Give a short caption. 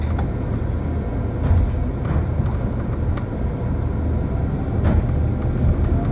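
Inside a MAN NL 283 A23 articulated city bus under way: the diesel engine and drivetrain run with a steady low rumble, and a faint whine rises and falls with the bus's speed. A few short clicks or rattles come through now and then.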